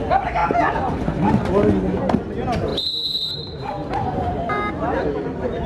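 Spectators shouting and chattering at a kabaddi match, broken about two and a half seconds in by one short, high, steady blast of a referee's whistle as a raid ends and points are scored.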